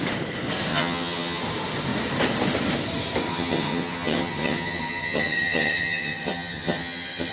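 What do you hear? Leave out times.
Container freight train hauled by a Bombardier Traxx E494 electric locomotive passing at speed: a steady rumble of wheels on rail, with many clicks from wheels over rail joints.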